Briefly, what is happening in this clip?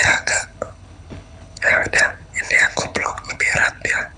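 A man whispering close to the microphone in three short breathy phrases.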